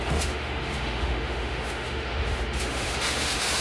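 Clothing being handled close to the microphone: fabric rustles and brushes, more of them near the end, over a steady low hum.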